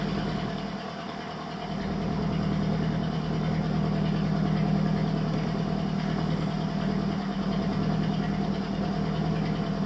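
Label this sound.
boat motor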